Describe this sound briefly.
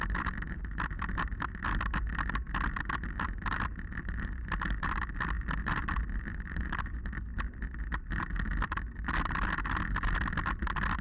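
Wind rushing over the microphone of a camera moving along a rough stony dirt track, with a constant low rumble and many sharp rattles and crunches from riding over the stones.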